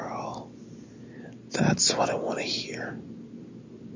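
A man whispering close to the microphone, with a sudden loud burst about two seconds in.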